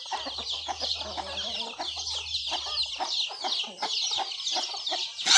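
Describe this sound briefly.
A flock of young chickens clucking and chirping, a dense run of quick high chirps going on the whole time.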